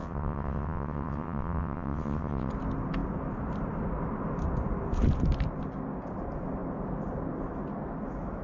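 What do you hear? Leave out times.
Steady low outdoor background rumble and hiss.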